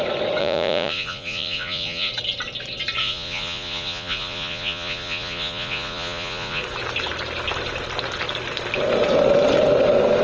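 Duck slices frying in a wok of hot oil, the oil crackling and sizzling, over the steady rush of a gas wok burner. The burner noise drops away about one and a half seconds in and comes back strongly near the end, leaving mostly the sizzle in between.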